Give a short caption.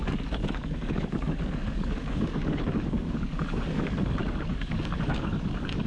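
Mountain bike rolling along a dirt single-track: steady wind rumble on the microphone, with tyre noise and frequent small rattles and knocks from the bike over the rough ground.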